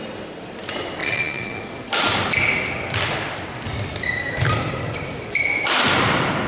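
Badminton rally: rackets striking the shuttlecock with sharp hits every second or so, mixed with short high squeaks of players' shoes on the court floor. A louder hissing rush comes near the end.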